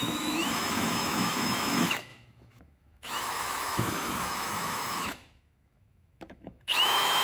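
Milwaukee cordless drill driving screws into a plastic toolbox in three runs of about two seconds each, with short pauses between them. The motor's whine steps up in pitch about half a second in.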